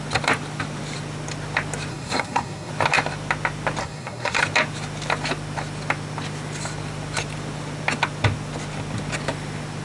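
Irregular sharp clicks and taps of small plastic and metal laptop parts being handled as a FireWire card is fitted into a ThinkPad T420's modem bay and its connector pressed home. The loudest clicks fall a little under a second, about three, and about four and a half seconds in, over a faint steady low hum.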